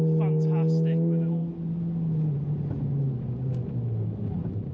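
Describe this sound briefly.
Mk7 VW Golf GTI's turbocharged 2.0-litre four-cylinder heard from inside the cabin under hard driving. The engine note climbs steadily in pitch as the car pulls through the gears, dropping back at each shift or lift, several times over.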